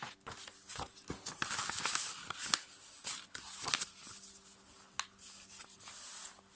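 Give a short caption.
A sheet of A5 copy paper being folded and creased by hand on a tabletop: rustling and crinkling, with many short sharp clicks as the folds are pressed flat.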